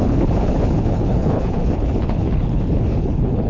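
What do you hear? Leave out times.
Motorcycle riding at speed: heavy wind rush on the camera microphone over the engine's note.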